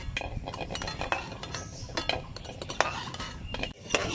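Long metal spoon clinking and scraping against a steel pot as hard-boiled eggs are scooped out of the water and laid on a terracotta plate: a series of irregular light knocks and clinks.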